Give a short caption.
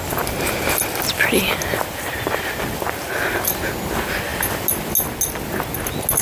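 Footsteps of a person walking on an asphalt path, with scattered faint high ticks.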